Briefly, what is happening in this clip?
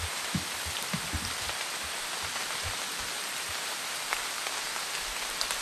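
Rain falling on forest leaves, a faint even hiss.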